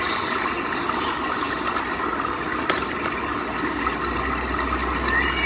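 Steady low background hiss with a single sharp click about three seconds in; a low hum comes in a little after four seconds.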